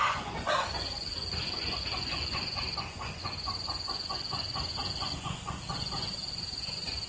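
A hen clucking in a regular series, about four clucks a second, after a louder opening call. Behind it an insect keeps up a steady high-pitched buzz that stops and restarts a few times.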